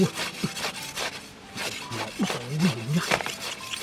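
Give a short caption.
Quick, irregular scraping and rustling of dry sandy soil and small weeds being torn up and swept away by hand.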